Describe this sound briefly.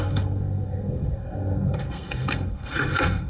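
Plastic Tefal electric kettle being handled.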